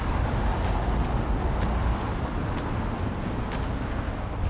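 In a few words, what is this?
footsteps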